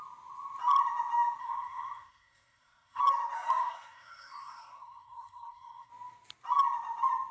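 White zebra dove (perkutut) cooing: three trilling, whistle-like phrases in a row, the first two separated by a short pause and the third following almost at once.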